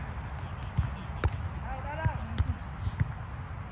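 Volleyball being struck by players' hands and forearms during a rally on grass: a series of sharp smacks, the loudest about one and a half seconds in, with a short shout from a player around two seconds.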